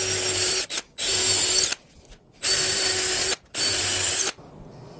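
Cordless drill running in four short bursts of about a second each, with brief pauses between, stopping a little over four seconds in.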